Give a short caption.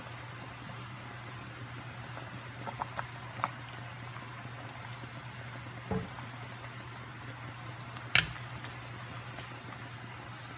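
Sinigang broth simmering in a pot on the stove, a steady bubbling, with a few light knocks.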